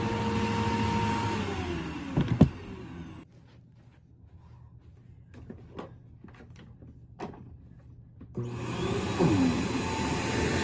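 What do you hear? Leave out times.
An upright vacuum cleaner running.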